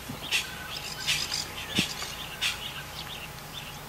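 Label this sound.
animal call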